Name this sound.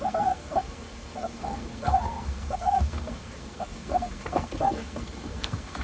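guinea pig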